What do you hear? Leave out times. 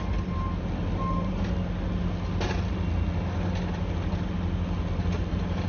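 Snowplow truck's engine running steadily, heard from inside the cab, with a few sharp knocks as the plow works.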